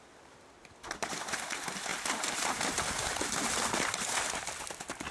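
Hooves of two galloping horses pounding close by: a rapid, loud clatter of hoofbeats that starts suddenly about a second in.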